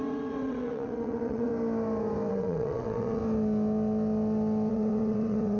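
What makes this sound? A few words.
motorcycle engine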